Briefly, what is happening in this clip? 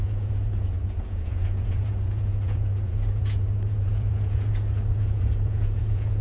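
Car engine and tyre noise heard from inside the moving car: a steady low drone with a faint hum of engine tones above it, and a few brief knocks.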